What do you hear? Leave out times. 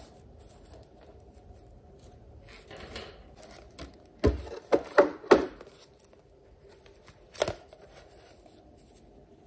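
A few sharp knocks and clatters of objects being handled, over a faint steady room hum.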